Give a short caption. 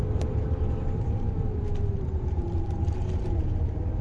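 A car in motion at road speed: a loud, steady low rumble of road and engine noise with a droning tone.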